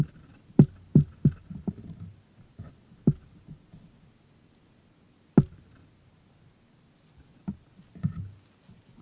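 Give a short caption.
Camera-handling noise.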